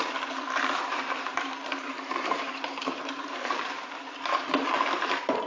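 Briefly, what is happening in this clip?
Slow juicer's motor running with a steady hum while its auger crushes pieces of ginger, turmeric, apple and citrus.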